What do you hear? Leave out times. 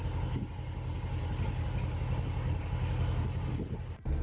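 C7 Corvette Z06's supercharged LT4 V8 idling steadily through newly fitted Kooks headers and a 3-inch X-pipe, heard from inside the cabin.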